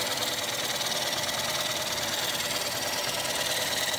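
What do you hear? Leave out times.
Wood lathe running while a bowl gouge cuts a spinning spalted sycamore bowl, a steady machine hum with the hiss of the tool peeling shavings.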